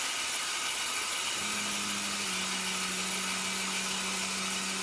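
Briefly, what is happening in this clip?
Horizontal band sawmill running and sawing through a large block of wood: a steady hiss with several high whining tones.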